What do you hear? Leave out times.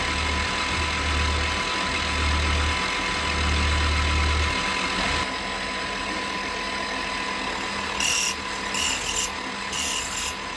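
Benchtop milling machine running with a steady motor and gear whine while a drill bit cuts through a brass plate.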